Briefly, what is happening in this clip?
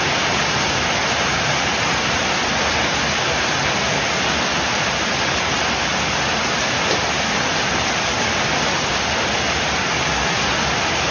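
Heavy rain falling steadily on a wet street, an even hiss.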